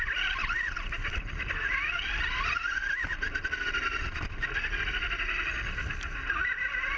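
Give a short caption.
Traxxas Rustler RC car's motor and drivetrain whining, the pitch rising and falling again and again as the throttle changes, over a steady low rumble from the wheels and the ride.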